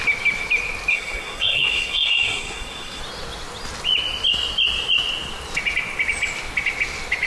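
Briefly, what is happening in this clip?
Woodland songbirds singing.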